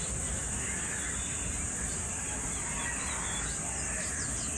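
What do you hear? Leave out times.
Outdoor evening ambience.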